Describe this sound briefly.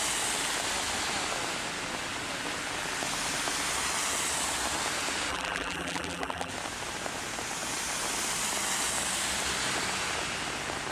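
Steady rain falling on a flooded street, with car tyres swishing through standing water.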